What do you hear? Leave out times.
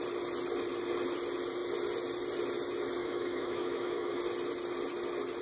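Cordless drill spinning a sanding pad against the inside of a natural-edge bowl turning on a wood lathe: a steady motor hum with a sanding hiss over it. The green bowl is warping badly, which makes the pad bounce.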